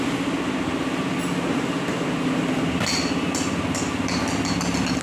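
A steady low hum, and about three seconds in a quick run of light clicks and knocks lasting just over a second: woven bamboo winnowing trays handled and knocked about on a tile floor.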